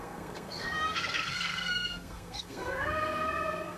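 A young goat bleating twice: a call about a second in, then a longer bleat near the end that starts with a rising pitch.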